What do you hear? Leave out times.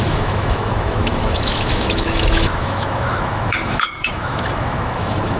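Small metal mixer gears being washed in a shallow pan of cleaning liquid: liquid splashing and dripping, and a toothbrush scrubbing grease off the gears, with a few sharp clicks of metal parts.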